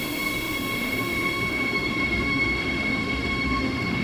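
Go-Ahead Bayern electric multiple unit pulling slowly out of the platform: a steady electric whine over the rumble of its wheels on the track, with a high hiss that fades in the first two seconds.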